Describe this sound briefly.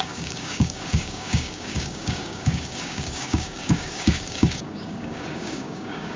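Electric hand mixer whipping egg whites into meringue in a glass bowl, running in two long stretches, each starting with a rising whine as the motor spins up. Before it, a utensil clicks and taps against a glass jug as flour is stirred into the batter.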